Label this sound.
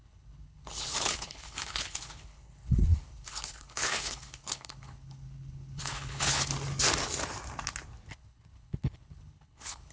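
rustling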